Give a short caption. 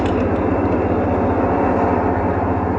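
Steady low mechanical drone, like an engine running nearby.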